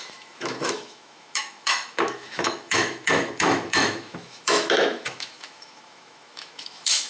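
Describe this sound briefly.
Hammer tapping copper wire held in vise grips.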